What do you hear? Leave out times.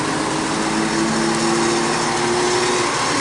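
A 2014 Rosenbauer fire engine's diesel engine idling steadily while parked, its hum shifting a little in pitch now and then.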